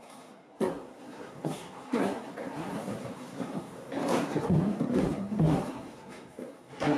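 Cardboard box being handled as an evaporative cooler is unpacked: cardboard rubbing, scraping and rustling in irregular bursts, with a couple of dull thumps about midway.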